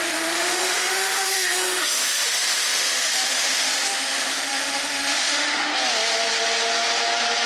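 Porsche 996 flat-six breathing through an iPE aftermarket exhaust, accelerating hard with a loud, raspy note. Its pitch climbs, falls sharply at a gear change about one and a half seconds in, climbs again, then drops once more about five and a half seconds in. The sound echoes off the walls of a concrete tunnel.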